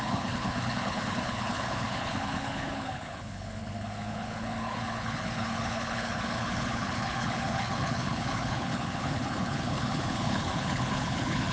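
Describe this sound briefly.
Caterpillar D7R crawler dozer's diesel engine running steadily.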